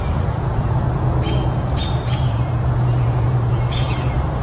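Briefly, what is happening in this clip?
Songbirds chirping and calling over and over.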